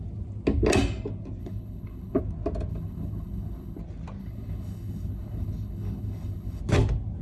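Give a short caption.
Kitchen handling sounds from a sandwich maker and silicone spatula.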